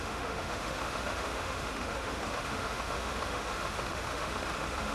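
A parked bus's engine idling steadily, a constant low hum under an even hiss.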